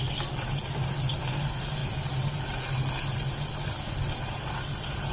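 Longganisa sausages sizzling steadily in their own rendered fat in a small saucepan, fried without any added oil.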